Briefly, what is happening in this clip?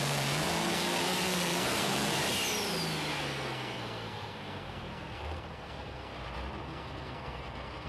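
Diesel engine of an International Limited Pro Stock pulling tractor at full throttle, dragging the weight sled down the track.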